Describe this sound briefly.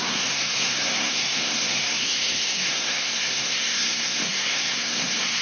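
Steam locomotive working slowly past with its train.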